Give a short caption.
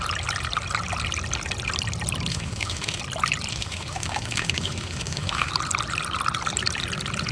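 A shallow creek trickling and splashing over a small drop between rocks.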